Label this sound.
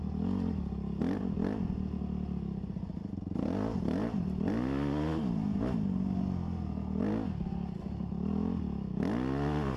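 dirt bike engine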